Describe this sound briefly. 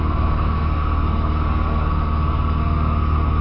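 Cessna 150's four-cylinder Continental O-200 engine and propeller droning steadily in cruise, heard inside the cabin, with a steady high tone over the low drone.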